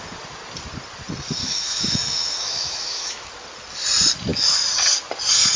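Aerosol spray can hissing as cleaner is sprayed onto small brake caliper parts: one longer spray of about two seconds, then three short bursts. Faint knocks come from the parts being handled.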